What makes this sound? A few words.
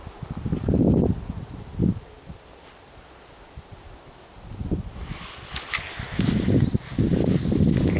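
wind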